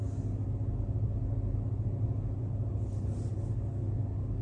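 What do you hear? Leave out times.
Onion gravy boiling in a pan covered with a glass lid on the stove: a steady low rumble with a few faint pops and ticks scattered through it.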